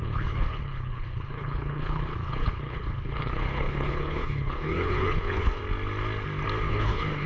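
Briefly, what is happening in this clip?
Pit bike's small single-cylinder engine running under way, its pitch rising and falling again and again as the throttle is opened and closed. A few sharp knocks stand out over the engine.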